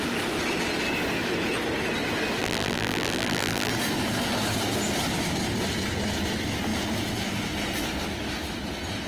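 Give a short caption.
Freight train of loaded tank cars rolling past close by: a steady, loud rumble of steel wheels on rail with clickety-clack over the rail joints.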